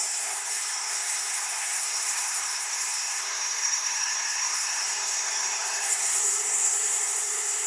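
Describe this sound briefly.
A CNC router spindle running at full speed while a single-flute end mill cuts 6061 aluminium: a steady, loud, high whine with the grinding of the cut. The pitch of the tones shifts several times as the tool moves through the logo path.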